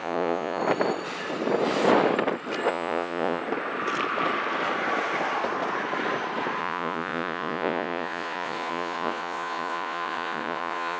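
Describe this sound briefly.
Freight rail yard noise: cars rolling with long, high-pitched wheel squeal that slowly rises and falls in pitch over a steady din of train movement. Several sharp metallic clanks come through.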